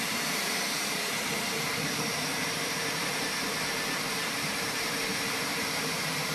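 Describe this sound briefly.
Creality K1C 3D printer running a high-speed print: a steady whirring of its fans and motors as the print head moves quickly over the part.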